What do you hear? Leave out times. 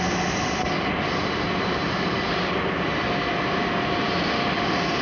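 Steady rumble and hiss of an electric train in a covered station.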